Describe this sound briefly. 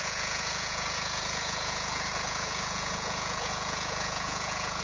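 Small engine running steadily without change in pitch.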